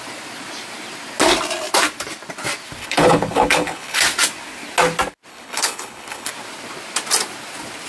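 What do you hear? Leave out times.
Green bamboo being struck and split with a machete.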